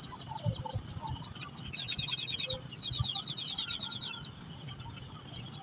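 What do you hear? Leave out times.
Steady high-pitched drone of insects.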